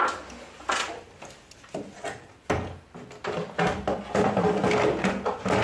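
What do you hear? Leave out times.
Plastic front panel and casing of an LG Dual Inverter split air conditioner's indoor unit being handled and fitted back on: a string of separate clicks and knocks.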